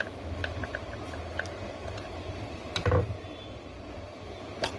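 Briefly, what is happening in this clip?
Small clicks and scrapes of a screwdriver working the screws on the plastic base of a Hikvision dome IP camera.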